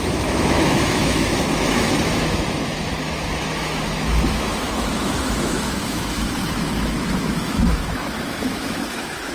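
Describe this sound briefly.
Vehicles driving through floodwater: engine noise under a steady rush and wash of water.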